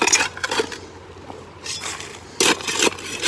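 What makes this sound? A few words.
shovel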